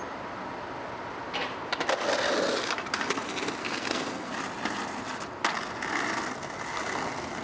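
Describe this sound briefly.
Skateboard wheels rolling over pavement and grinding along concrete ledges, with a few sharp wooden clacks of the board popping and landing. The sound cuts abruptly a couple of times as one clip gives way to the next.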